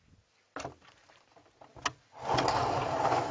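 Onions and garlic frying in oil in a pan, a steady sizzle that starts about two and a half seconds in. Before it there is near silence with a couple of faint knocks.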